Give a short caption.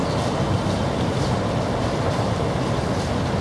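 Steady outdoor background noise: a low rumble with a faint hiss above it.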